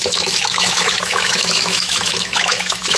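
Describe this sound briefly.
Hands sloshing and rubbing raw chicken hearts in a basin of water in a kitchen sink, with small splashes.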